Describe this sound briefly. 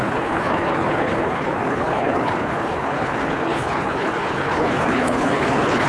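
Robinson R44 Raven helicopter passing overhead.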